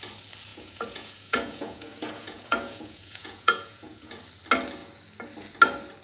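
A spatula stirring chopped chaya leaves and grated coconut in a frying pan over a faint sizzle. It knocks against the pan roughly once a second with short, ringing clanks.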